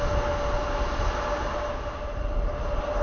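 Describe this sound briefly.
Regional jet turbofan engines running: a steady whine over a low rumble and rushing noise.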